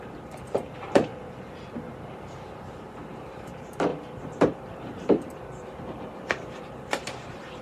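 Scattered light knocks and clicks, about seven of them, over a faint steady hum, with no speech.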